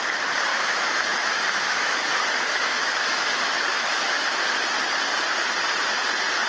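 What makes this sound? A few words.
waterfall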